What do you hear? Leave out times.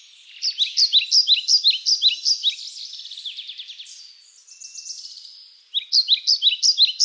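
Birdsong.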